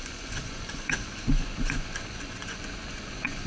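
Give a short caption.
On-board sound of a motorcycle riding a rough, stony dirt track: a steady rush of wind and running noise broken by frequent sharp knocks and rattles as the bike and its camera mount jolt over stones and ruts.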